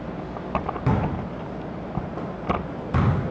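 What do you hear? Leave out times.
Irregular thuds and knocks from a pickup basketball game: the ball bouncing and players' feet on the floor of an indoor barn court.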